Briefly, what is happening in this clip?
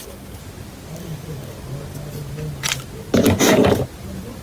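Two sharp clicks of hard plastic.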